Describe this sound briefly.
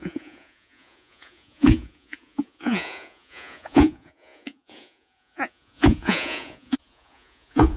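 Long wooden pestle pounding white dough in a wooden mortar.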